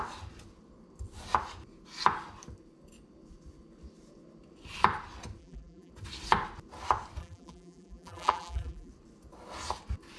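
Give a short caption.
Chef's knife cutting peeled raw potatoes into cubes on a wooden cutting board.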